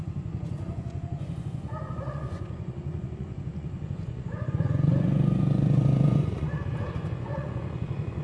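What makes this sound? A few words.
dirt bike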